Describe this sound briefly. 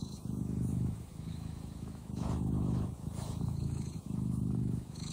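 Calico cat purring while being petted.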